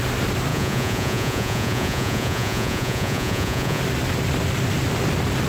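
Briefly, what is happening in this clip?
Wind rushing over a phone microphone on a moving motorcycle, a loud steady hiss, with the Honda CBR1100XX's engine hum faintly underneath.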